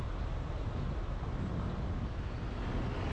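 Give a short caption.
Steady road and engine noise of a car being driven, rumbling low.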